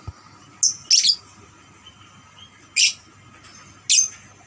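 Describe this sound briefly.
Young Fischer's lovebird calling.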